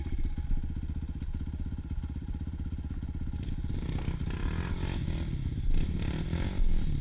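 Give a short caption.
Dirt bike engine running under throttle over a rough trail.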